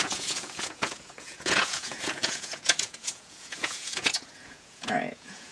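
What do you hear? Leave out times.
A folded paper instruction pamphlet being handled and folded back up: irregular paper rustling and crinkling.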